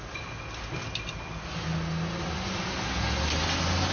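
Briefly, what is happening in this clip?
Sharp metallic clicks and clinks of pliers on the rear drum-brake shoes and their spring hardware as the shoes are worked off the backing plate.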